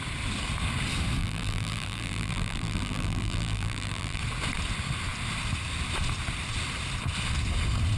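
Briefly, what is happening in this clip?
Wind rushing over the camera as a kiteboard skims across choppy water, with hiss from the spray.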